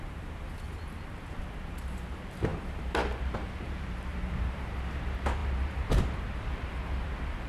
BP gas station, Hetmanska Str. manual car wash